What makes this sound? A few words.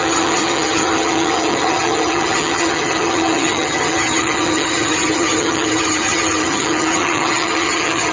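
motor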